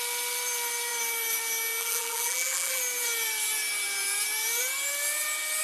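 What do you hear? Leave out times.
SKIL electric random orbital sander running as it sands latex paint off a wooden board.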